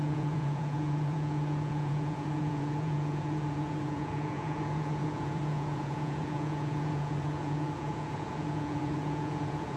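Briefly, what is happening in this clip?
Steady hum of a double-deck electric train's air conditioning and auxiliary equipment while it stands at the platform, a few steady tones held throughout.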